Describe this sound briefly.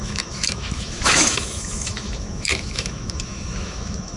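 Outdoor ambience by the water: a steady high-pitched insect drone with a couple of brief chirping trills, under a light low rumble.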